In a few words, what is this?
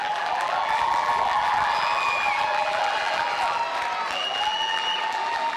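audience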